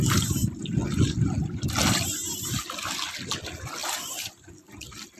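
Sea water lapping and splashing against a small wooden outrigger boat, with wind buffeting the microphone; louder in the first half, then dying down.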